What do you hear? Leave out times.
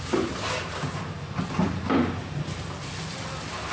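A pink plastic dustbin and its lid being handled as a polythene rubbish bag goes in: a series of light plastic knocks and clatters.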